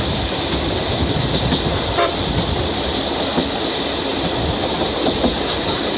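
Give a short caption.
Steady rumble and clickety-clack of a train running at speed, heard through an open coach window, with an E6 series Shinkansen running alongside on the next track.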